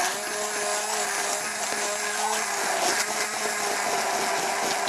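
Handheld immersion blender switching on and running steadily in a glass measuring cup, grinding giblets into strained braising liquid to make a sauce.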